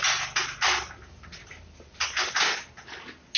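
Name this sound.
metal hardware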